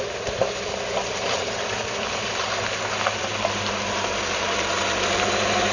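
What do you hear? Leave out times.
Toyota Hilux with the 3.0 D-4D turbodiesel driving up a rocky dirt track.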